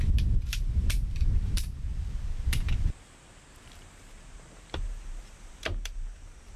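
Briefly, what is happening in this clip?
Sharp metal clicks and clacks as the poles of a folding camp cot's frame are handled and fitted together.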